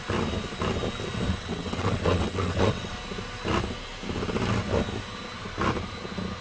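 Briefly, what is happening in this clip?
Electric hand mixer running steadily with a high whine, its beaters whipping a runny custard pie filling in a stainless steel bowl, with irregular knocks as the beaters strike the bowl.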